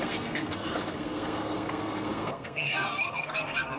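Snowplough truck's engine droning steadily inside the cab, with a steady hum. About two and a half seconds in, the sound cuts off abruptly to a thinner, quieter one with faint, muffled voice-like sounds.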